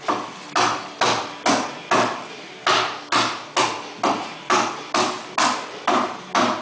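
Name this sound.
adze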